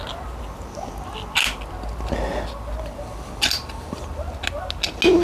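Small metal tin of liver pâté opened by its ring-pull lid: a sharp metallic click as the lid breaks open, then a few more sharp clicks and taps of tin and lid, two close together near the middle and two near the end.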